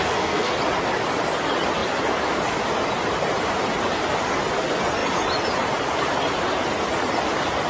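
Fast-flowing alpine river rushing over its rapids, a steady, even roar of water.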